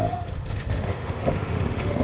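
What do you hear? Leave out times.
Several enduro dirt bikes running at idle together, a steady engine hum, with indistinct voices over it.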